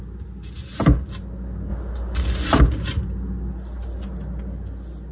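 Chef's knife chopping red onion on a wooden end-grain cutting board: two sharp knocks of the blade striking the board about a second and a half apart, then a fainter one near the end.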